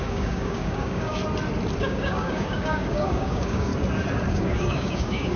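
Pedestrian street ambience: passers-by talking, footsteps on paving and a steady low hum of the town.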